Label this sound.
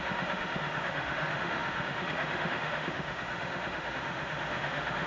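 sewing machine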